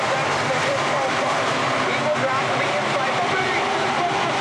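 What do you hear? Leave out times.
A pack of dirt-track sport modified race cars, V8 engines running together under racing throttle as the field circles the oval. The sound stays loud and steady, with engine pitches rising and falling as cars accelerate past and lift for the turns.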